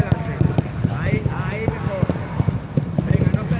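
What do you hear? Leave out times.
Footballs being kicked and passed repeatedly in a training drill: a run of sharp, irregular thuds of boot on ball. Players' voices call out at intervals.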